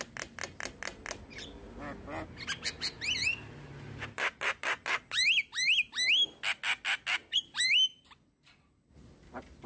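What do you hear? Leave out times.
Javan myna calling.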